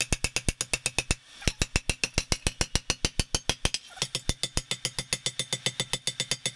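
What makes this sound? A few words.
hammer on anvil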